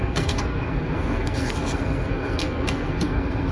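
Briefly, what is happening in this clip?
Trading cards being flipped through by hand.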